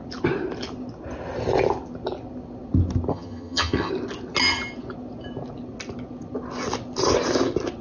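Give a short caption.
Close-up chewing and biting of boiled pork hock and vegetables, with many short wet clicks spread through, over a faint steady hum.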